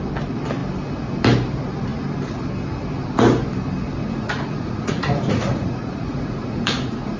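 Sleeved trading cards being slapped down onto a playmat during play: about five sharp, irregular snaps, the loudest about three seconds in.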